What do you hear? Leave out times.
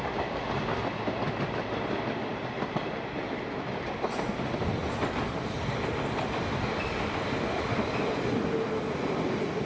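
A CrossCountry Voyager diesel multiple unit runs through at speed, a loud steady rumble of engines and wheels clattering over the rail joints.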